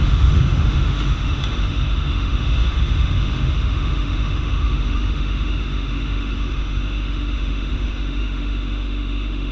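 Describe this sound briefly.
Kawasaki Ninja ZX-10R inline-four through an Akrapovic exhaust, under heavy wind noise.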